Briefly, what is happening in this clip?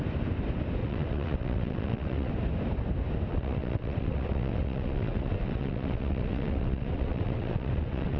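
Steady rush of wind and engine noise from a BMW F650GS motorcycle cruising at an even speed, heard from a camera mounted on the bike.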